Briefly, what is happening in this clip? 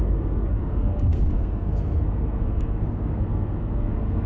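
Car driving at road speed, heard from inside the cabin: a steady low rumble of tyres and engine.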